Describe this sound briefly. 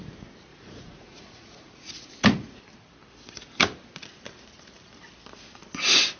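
Chrome baseball cards being flipped through by hand, each card slid off the stack with a short, sharp snap, several times at uneven intervals.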